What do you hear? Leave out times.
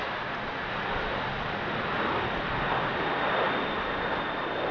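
Twin-engine widebody jet airliner's engines at takeoff thrust as it rolls, lifts off and climbs away.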